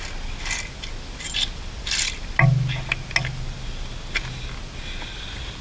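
A metal clank about two and a half seconds in, with a low ring that dies away over about two seconds, then a lighter click: magnet-fishing gear, the magnet and its carabiner on the end of the rope, being set down on concrete. Faint rope rustling and small ticks around it.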